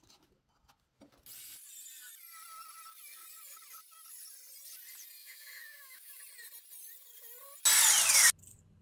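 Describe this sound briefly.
A run of workshop sounds: light clicks and taps of small parts being handled.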